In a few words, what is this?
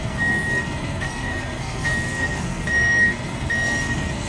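backup alarm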